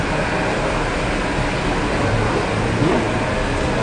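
Steady room tone of a large indoor storage hall: an even hiss with a faint low hum, no distinct events.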